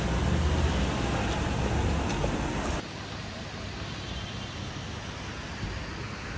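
City street ambience with a low rumble of road traffic. About three seconds in it drops abruptly to a quieter, even background hum.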